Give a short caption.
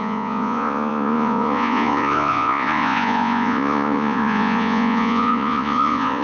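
Supercar engine held at high, steady revs while spinning donuts, with tyre squeal.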